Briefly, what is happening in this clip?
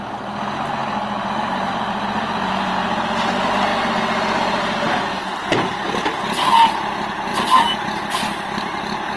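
Cummins L10 diesel engine of a 1993 Ford LT9000 dump truck running.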